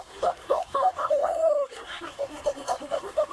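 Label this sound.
howl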